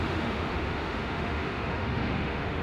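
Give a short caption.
Steady city street traffic noise, an even rumble and hiss of vehicles.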